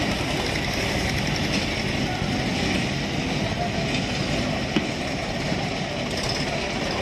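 Mahindra tractor's diesel engine running steadily as the tractor rolls down steel loading ramps off a flatbed truck. One sharp knock comes about four and a half seconds in.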